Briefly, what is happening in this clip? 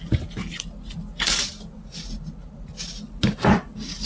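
Fingers wrapping thin 30-gauge binding wire around a bundle of square jewellery wire: faint, scattered rustles and ticks.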